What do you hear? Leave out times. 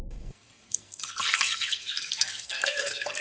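White wine poured into a stemmed wine glass, splashing and fizzing, its pitch rising as the glass fills.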